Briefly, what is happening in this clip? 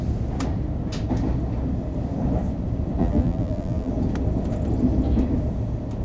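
KTX high-speed train running, its steady rumble heard from inside the carriage through the window glass.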